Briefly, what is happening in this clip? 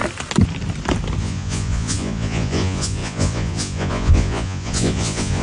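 Wood campfire crackling, with irregular sharp snaps and pops.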